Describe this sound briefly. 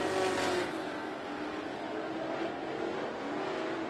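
Engines of coupe-bodied dirt-track race cars running at speed around the oval, with the pitch sliding up and down as they work through the turns.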